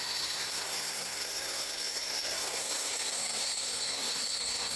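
Electric angle grinder fitted with a stone-grinding cup wheel, running steadily with a high whine.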